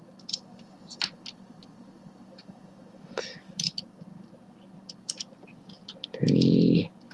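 Small plastic clicks and taps of a Rubik's brand 4x4 cube's pieces as orange centre pieces are pressed into place on the partly rebuilt cube, scattered irregularly. About six seconds in comes a short, louder vocal sound lasting under a second.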